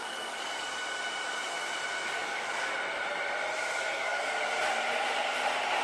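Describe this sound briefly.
Tokyu 5000-series electric subway train pulling out of the station.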